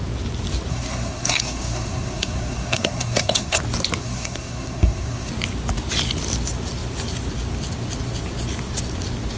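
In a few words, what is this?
cotton swab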